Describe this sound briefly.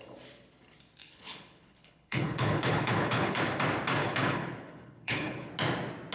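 Rubber mallet tapping tapered wooden shims into the glue seams between old hardwood boards, wedging the joints apart a little at a time. Scattered single knocks.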